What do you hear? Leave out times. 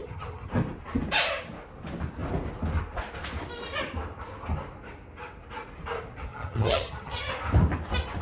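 A dog throwing a play tantrum, vocalizing in repeated short bursts, with scattered knocks and scrambles of its paws on a hardwood floor.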